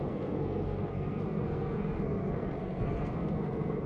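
Navy helicopter flying low over open water, its rotor heard as a steady low rumble.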